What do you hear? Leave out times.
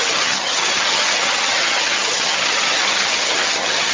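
Compressed-air gravity-feed spray gun hissing steadily as it sprays paint onto a motorcycle fuel tank.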